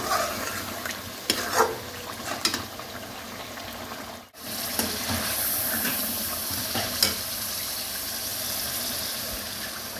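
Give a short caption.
Chicken and potato masala sizzling in an aluminium pan as a steel ladle stirs and scrapes it.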